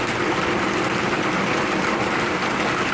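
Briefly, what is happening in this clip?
Steady summer rain falling on trees and leaves: an even hiss, with scattered faint ticks of individual drops.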